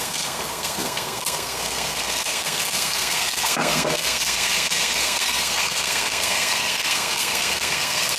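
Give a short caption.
Garlic fried rice sizzling in a nonstick wok as it is stirred and tossed with a spatula.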